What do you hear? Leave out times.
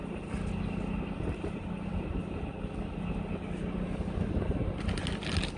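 Steady low hum of a fishing vessel's running machinery.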